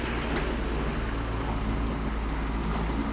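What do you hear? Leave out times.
A 1974 Mercury 402 40 hp two-cylinder two-stroke outboard runs steadily with the boat underway.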